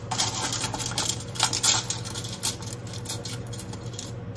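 Long acrylic fingernails tapping and clicking lightly on a tabletop: a quick scatter of small clicks over the first two or three seconds, then one more tap near the end.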